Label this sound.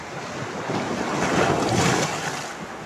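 sea waves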